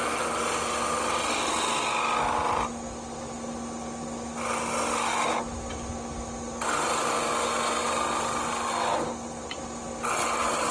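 Shopsmith lathe running with a steady motor hum while a turning chisel, held on its heel, shears the spinning wooden spindle. The cuts come as four loud hissing passes of one to three seconds each, with short pauses between.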